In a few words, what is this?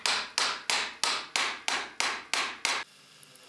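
hammer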